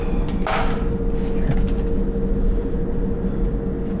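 Handheld camera handling and footsteps on a debris-strewn floor over a steady hum and low rumble, with one sharp knock a little under a second in and a few faint scuffs after it.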